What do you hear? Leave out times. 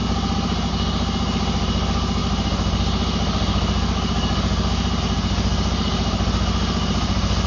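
Sawmill band saw running steadily as its vertical blade rips lengthwise through a thick jackfruit-wood plank: a constant machine drone with steady high tones.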